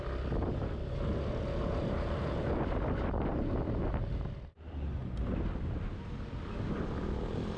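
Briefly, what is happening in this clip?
Motorcycle engine running under way with steady wind and road noise.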